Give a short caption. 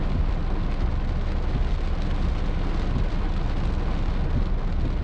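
Heavy rain falling steadily on a car's roof and windscreen, heard from inside the cabin as an even, unbroken hiss.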